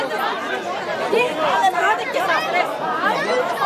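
Several people talking at once: lively, overlapping chatter from a group of voices.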